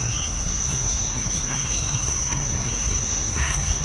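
Steady high-pitched drone of insects, with a low rumble beneath and a few faint clicks.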